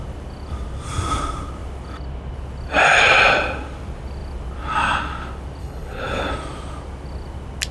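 A man breathing heavily and sighing, with one louder exhale about three seconds in and softer breaths around it. There is a faint click near the end.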